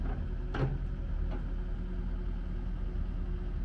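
A Caterpillar 308CR excavator's 55 hp Tier 4 diesel engine idling steadily, with a short sharp sound about a second in.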